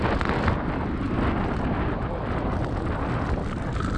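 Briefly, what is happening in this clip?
Wind rushing over the microphone of a camera on a moving electric scooter, a steady dense rush.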